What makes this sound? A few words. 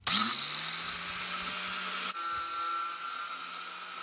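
angle grinder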